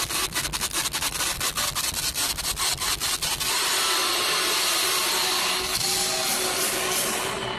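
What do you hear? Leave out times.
Live rock band playing loudly in an arena, picked up by a phone microphone so overloaded that it comes out as a harsh, grinding noise over a pounding beat.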